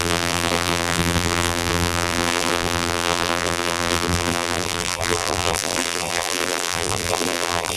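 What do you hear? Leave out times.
Lake water rushing, splashing and gurgling along the wooden hull of a Welsford Pathfinder sailing dinghy under way.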